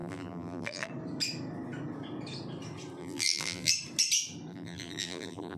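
Caged lovebirds chirping in short, sharp, high calls, loudest in a cluster about three to four seconds in, over a steady low background noise, with a couple of clicks about half a second in.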